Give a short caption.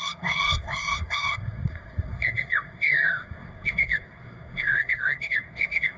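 A man imitating animals with his voice.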